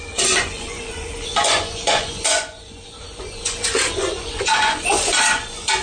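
Irregular clanks and knocks of metal objects striking one another, some ringing briefly, over a steady faint hum.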